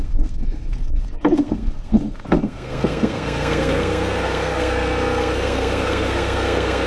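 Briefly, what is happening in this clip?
A few knocks and clatter.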